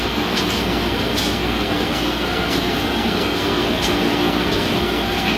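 A steady mechanical hum with a faint low drone and a few light clicks.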